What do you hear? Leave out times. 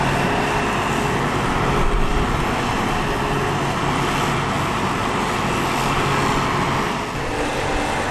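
New Holland CR10.90 combine harvesters running: a steady diesel engine and threshing-machinery drone.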